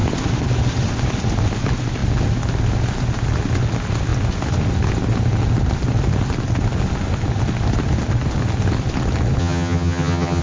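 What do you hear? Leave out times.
Heavy rain falling on an umbrella held overhead: a steady, dense patter of drops with a low rumble underneath.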